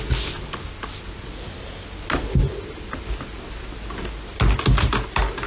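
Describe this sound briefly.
Typing on a computer keyboard: quick clusters of keystroke clicks in irregular bursts, with short pauses between them.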